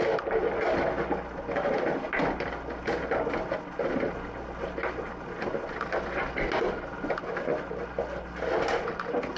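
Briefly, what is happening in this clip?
Painted RC helicopter canopy being pushed and worked onto the helicopter's frame by hand.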